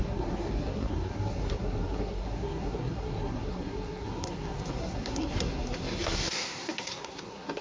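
Car driving on a snow-covered road: a steady low rumble of engine and tyres that cuts off about six and a half seconds in, leaving a quieter hiss with a few faint clicks.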